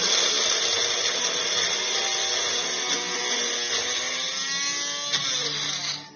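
Small personal bullet-style blender running, pureeing chunks of pumpkin. The motor starts suddenly, runs loudly for about six seconds, stops, and is pulsed again briefly near the end.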